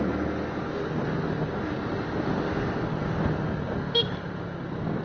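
Suzuki Smash 115's single-cylinder four-stroke engine running steadily on the move, with a short horn toot about three and a half seconds in.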